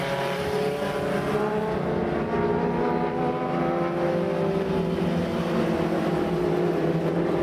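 Several Legends race cars running together through a turn, their motorcycle engines making layered tones that rise slightly, then hold steady.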